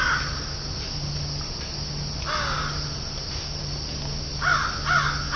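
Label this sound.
bird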